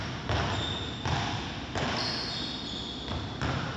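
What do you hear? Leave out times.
Handballs bouncing on a wooden sports-hall floor: about five sharp, irregularly spaced thuds, each with a hall echo.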